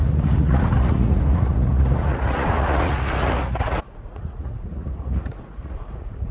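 Wind buffeting an action camera's microphone during a fast ski descent, with the hiss of skis sliding on packed snow, loudest between about two and three and a half seconds in. A little before four seconds in it drops suddenly to a quieter rush of wind and ski noise.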